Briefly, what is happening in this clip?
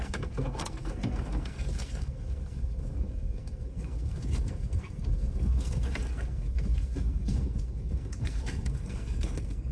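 Off-road vehicle's engine running steadily along a rough wooded trail, with irregular knocks, rattles and scrapes from brush and bumps against the body.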